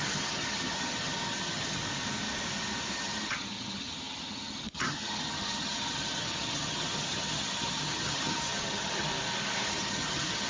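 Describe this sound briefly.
Truck-mounted carpet extractor's vacuum pulling air and water through a Zipper carpet wand as it glides over carpet: a steady rushing suction with a high whistle.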